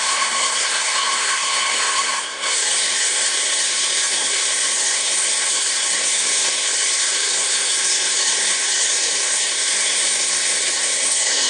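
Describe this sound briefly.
Gas brazing torch flame hissing steadily on a copper line joint, heating it for silver soldering.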